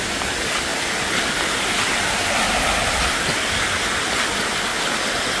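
Steady rushing of flowing water, with a couple of faint ticks near the end.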